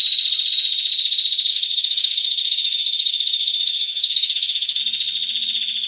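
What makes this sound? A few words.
ashy tailorbird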